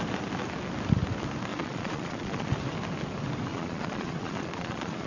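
Steady rain falling, an even hiss, with one soft thump about a second in.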